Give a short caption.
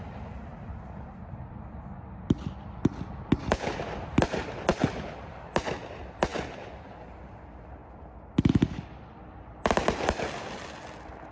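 Pyro Demon 500-gram repeater cake firing: a series of sharp bangs as its shots burst, unevenly spaced, with quicker runs of several reports.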